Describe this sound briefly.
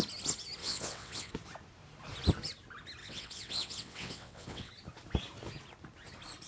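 Bedsheets rustling and scraping in quick irregular bursts as a puppy paws, scrabbles and tugs at them.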